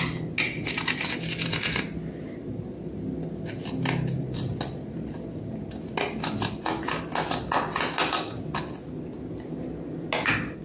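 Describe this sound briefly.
Metal-tipped dotting tool scraping and picking at pressed glitter eyeshadow in a plastic makeup palette: faint groups of quick scratchy clicks with short pauses between them.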